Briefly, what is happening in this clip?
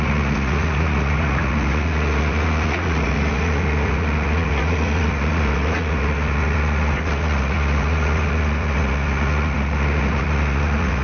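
Mitsubishi hydraulic excavator's diesel engine running steadily under load as the arm digs mud out of a ditch, a low hum with a higher tone that rises and falls as the arm works, and a few faint knocks.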